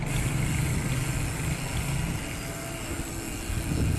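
Street traffic noise with a small motor vehicle engine running steadily.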